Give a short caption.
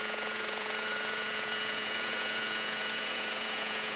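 Homemade light helicopter's small piston engine and rotor running steadily with a fast, rattling pulse.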